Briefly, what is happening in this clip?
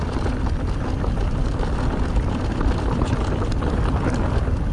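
Wind rushing over an action camera's microphone while a mountain bike is ridden, with tyre rumble and a rattle of clicks from the bike.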